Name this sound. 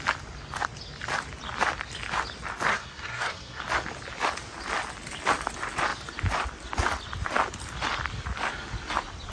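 footsteps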